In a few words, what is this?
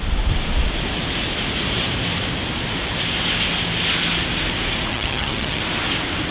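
wind and rain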